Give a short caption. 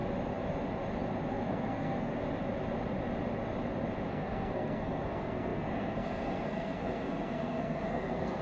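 Running sound of Tobu train 9152, a set with GTO-thyristor VVVF drive, heard from inside the car underground: a steady rumble of wheels on rail with faint wavering pitched tones above it.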